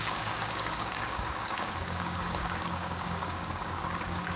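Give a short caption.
Breaded chicken pieces deep-frying in a pot of hot oil: a steady bubbling sizzle with fine crackles. A few sharp knocks cut through it.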